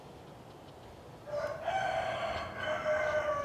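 A rooster crowing once: a single long call of about two and a half seconds that starts about a second in, rises slightly and then sags in pitch.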